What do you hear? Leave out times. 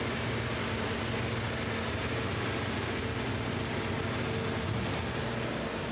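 Steady drone of running machinery, with a low hum and a faint, steady higher tone over a constant wash of noise.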